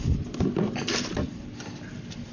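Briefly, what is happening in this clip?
Fillet knife and catfish meat knocking and clicking against a plastic cutting board as the fish is cut up. The knocks are scattered.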